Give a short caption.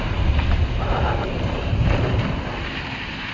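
Wind rushing over the microphone of a mountain bike riding down a dirt trail, with tyre noise and a few scattered clicks and rattles from the bike.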